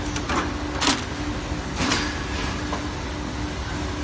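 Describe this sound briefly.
Steady factory machinery hum, broken now and then by short swishing scrapes as copper-clad laminate sheets are slid and stacked.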